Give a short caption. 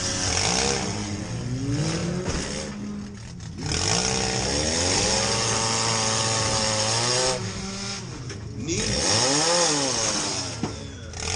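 Demolition-derby compact car's engine, heard from inside the stripped cabin, revving hard and easing off again and again, its pitch climbing and falling many times as the car drives and backs up.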